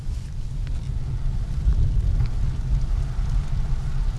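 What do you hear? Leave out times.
Steady low rumble of wind and road noise on a moving vehicle's microphone.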